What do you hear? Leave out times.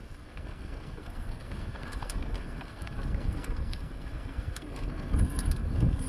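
Mountain bike riding down a dirt singletrack.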